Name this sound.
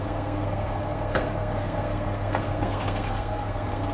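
kitchen tongs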